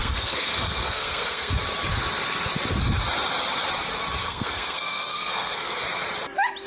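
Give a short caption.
Vacuum cleaner running with a steady hiss while its floor nozzle is drawn over a dog's back.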